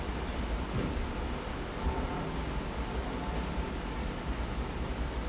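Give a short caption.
Steady high-pitched whine.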